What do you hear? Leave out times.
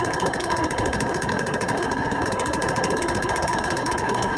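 Two-stroke petrol engine of a Losi DBXL 2.0 gas 1/5-scale RC buggy idling steadily, its fast, even putter holding one pitch.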